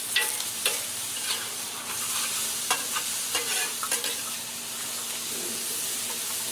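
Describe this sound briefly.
Chopped onion and garlic sizzling steadily on a hot homemade flat-top griddle.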